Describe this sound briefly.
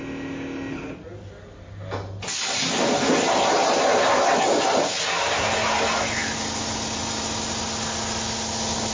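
Torchmate 4x4 CNC plasma table's plasma torch.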